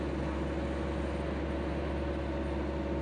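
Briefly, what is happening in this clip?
A Willys flat fender Jeep's four-cylinder engine droning steadily while driving on a mountain trail.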